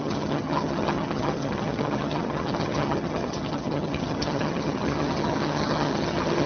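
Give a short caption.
Steady rain falling, with individual drops ticking here and there.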